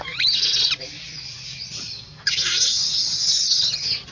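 Newborn macaque crying in two loud, high-pitched screams: a short one rising in pitch near the start, then a longer one from about halfway through. The cries are its calls for milk from its mother.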